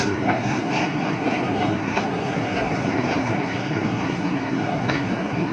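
Wooden spatula scraping and tapping around a nonstick frying pan as oil is spread in it, with one sharper knock just after the start and lighter clicks scattered through. A steady hum runs underneath.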